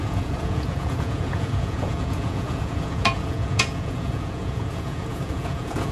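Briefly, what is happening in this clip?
Chicken stew bubbling in a wide pan as a wooden spatula stirs it, with a few sharp knocks of the spatula against the pan, over a steady low hum.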